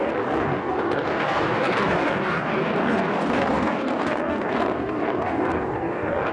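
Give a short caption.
Loud jet noise from an F-15 Eagle fighter's twin turbofan engines as it flies past.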